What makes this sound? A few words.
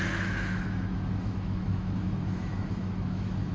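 breathing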